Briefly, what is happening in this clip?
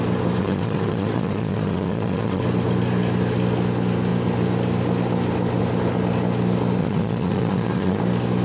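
Homemade vacuum-tube Tesla coil (an 813 pentode driving a Hartley oscillator) and its mains power supply running, making a steady low buzz with a hissing discharge arcing from the top of the coil.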